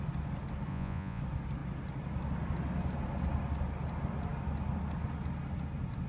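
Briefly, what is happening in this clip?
Steady low rumble of idling and creeping cars in a traffic jam, heard from inside a car's cabin.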